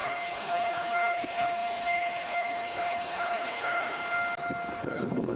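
Tze-Chiang express passenger coaches rolling past, a steady high whine held over the rushing wheel noise. The train noise falls away about four and a half seconds in, leaving wind buffeting the microphone.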